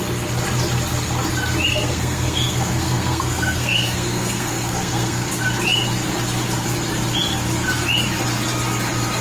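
Coquí frogs calling their two-note "co-qui": a short lower note and then a higher rising one, repeated every second or two. A steady low hum runs underneath.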